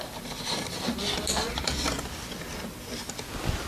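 Light handling of a plastic thermostat backplate and trim plate against a wall: a few small plastic clicks and rustles, the sharpest about one and a half seconds in.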